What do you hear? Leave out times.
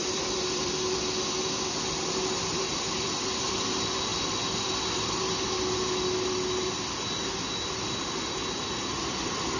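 Jet engines of a Boeing 747 freighter running close by: a steady loud rush with a thin high whine.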